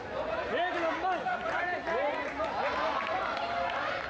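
A single sharp crack as a cricket bat strikes the ball, followed by several voices shouting and cheering over each other, swooping up and down in pitch, as the shot goes for six.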